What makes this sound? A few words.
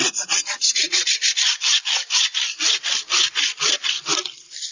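hand saw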